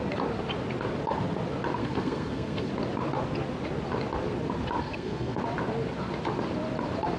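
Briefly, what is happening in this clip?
Pickleball rally.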